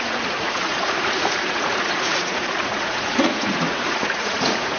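Battered fritters (twigim) sizzling steadily in a large pot of hot deep-frying oil.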